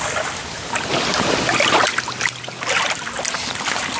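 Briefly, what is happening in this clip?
A small hooked fish being pulled through shallow water onto a sandy bank, splashing at the water's edge.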